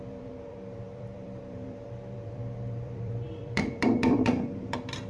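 A metal spoon knocking against the rim of a steel cooking pot: about six sharp, ringing clinks in quick succession in the last two seconds, over a steady hum.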